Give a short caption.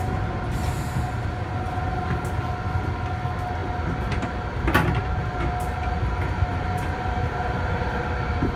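Inside the car of an MTR Disneyland Resort Line train running on the track: a steady rumble under a constant whine of several tones.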